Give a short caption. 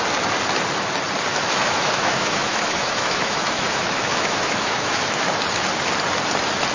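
Rain falling steadily on surfaces: an even, unbroken hiss without thunder.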